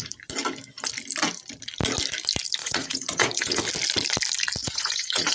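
Sukuti (dried meat) sizzling as it fries in hot oil in a metal pan, with a metal ladle clicking and scraping against the pan as it is stirred. The sizzle grows louder and steadier about one and a half seconds in.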